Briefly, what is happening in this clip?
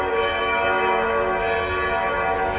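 Felsenkirche church bells ringing steadily, heard from inside the church. The strikes follow one another without a break, so their tones ring over one another.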